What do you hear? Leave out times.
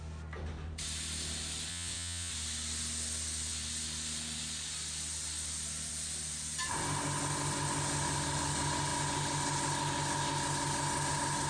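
Gravity-feed airbrush spraying paint with a steady hiss of air.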